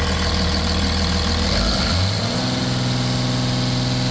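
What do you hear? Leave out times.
2009 Cummins ISB 6.7 inline-six turbodiesel idling steadily.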